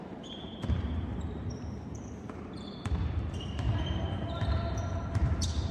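Basketball game sounds on a wooden court: many short, high sneaker squeaks on the hardwood, with the sharp knocks of the ball being dribbled. A low rumble comes in about a second in and grows stronger from about three seconds in.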